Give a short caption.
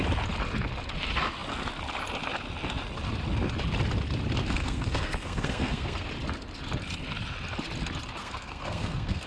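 Mountain bike riding fast down a dirt trail: wind buffeting the microphone, tyres rolling over dirt, and the bike rattling and knocking over bumps.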